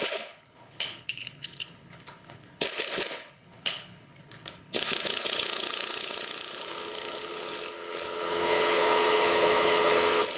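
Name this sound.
impact wrench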